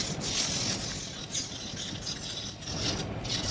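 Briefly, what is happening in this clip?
Tie-dyed cloth being squeezed and pressed by a gloved hand in a metal bowl of sodium silicate solution: irregular wet squelching and crinkling.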